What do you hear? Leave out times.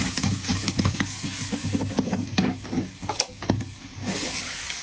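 Popcorn kernels popping rapidly in a frying pan under a glass lid, many sharp pops in quick succession.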